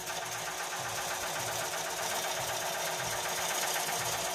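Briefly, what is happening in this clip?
Long-handled gouge cutting the inside of a large oak bowl spinning on a VB36 lathe.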